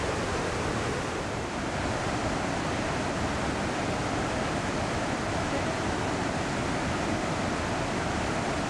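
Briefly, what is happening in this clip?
Large waterfall plunging into pools, a steady, full rush of falling water with no breaks.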